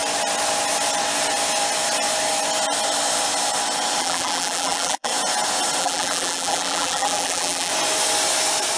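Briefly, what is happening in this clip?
Micro burner running steadily.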